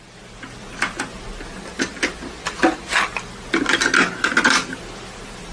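Plastic clicks and clacks of a cassette tape being handled and loaded into a JVC stereo double cassette deck, with the sharpest clacks a little after four seconds in, over faint tape hiss.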